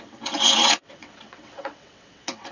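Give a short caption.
A few separate metal clinks as bearing, pulley and washer parts are handled on a wooden workbench.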